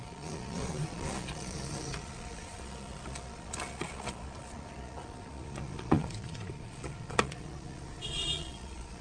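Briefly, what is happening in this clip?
Toyota Hilux inner door trim panel being pried off: its plastic retaining clips pop loose with sharp clicks. Later come more clicks and rustling as the panel is handled and its door-handle cable and connector are unhooked.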